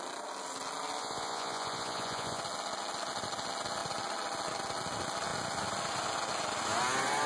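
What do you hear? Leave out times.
Racing snowmobile engines running at the drag-race start line.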